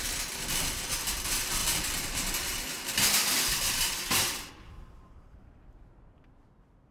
trolley rattles outside Value House
England, United Kingdom, European Union